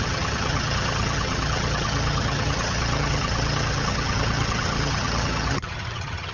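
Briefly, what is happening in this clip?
Deutz-Fahr tractor's diesel engine running steadily as the tractor drives up a rough dirt track in four-wheel drive, heard from on board.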